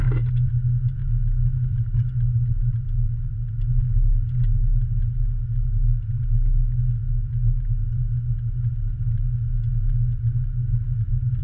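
Land Rover Discovery 300Tdi's four-cylinder turbodiesel engine running as a steady low drone while the vehicle crawls along a rough stony track, with scattered light clicks and clatter.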